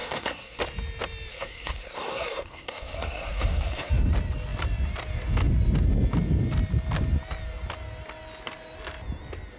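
Boston Dynamics Spot quadruped robot walking under its own power: a steady mechanical whine from its hydraulic drive, with irregular thuds, scuffs and clicks of its legs and feet striking the ground, coming in louder bursts as it scrambles and climbs.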